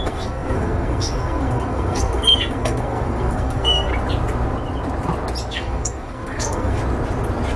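Canaries giving a few short, sharp chirps, the loudest about two seconds in, with fainter high calls between, over a low steady hum.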